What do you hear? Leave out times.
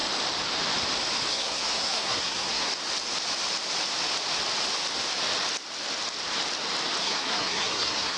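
Small lake waves washing in around the shallows, with steady wind buffeting the microphone.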